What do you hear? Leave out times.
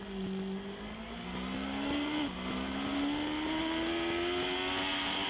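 2005 Yamaha R6's 600 cc inline-four engine at racing speed.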